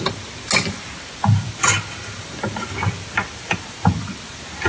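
Indexing dial of a home-built table saw fence clicking through its spring-and-steel-ball detent as it is turned a notch at a time, each click a 1/64-inch step of the fence. A handful of separate light clicks, the sharpest about a second in and another near two seconds in.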